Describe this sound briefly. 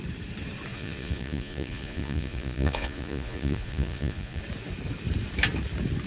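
Wind buffeting the microphone as a low, uneven rumble.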